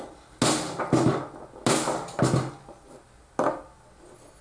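Rubber mallet whacking a mini red dot sight (Atibal MRD V2) resting on a wooden bench in an impact test of the optic. It makes five dull whacks, four about half a second apart and a lighter one after a pause, each with a short ring from the bench.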